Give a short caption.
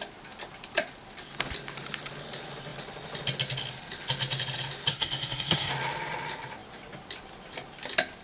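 Triple fusee bracket clock movement running on the bench: a stream of mechanical clicks and rattles from its chime train.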